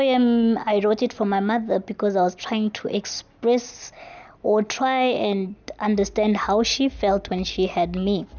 Makokoba, Bulawayo, Zimbabwe - Soneni celebrates her mother…
…and all the mothers raising children with disabilities. We recorded an interview and some of her poems with Soneni in her home. It’s about midday and a party was getting into full swing across the road…
Soneni Gwizi is a writer and poet, an award-winning activist for the rights of women and differently abled people, a broadcaster with ZBC and currently an UNWTO ambassador 2013.
27 October, ~14:00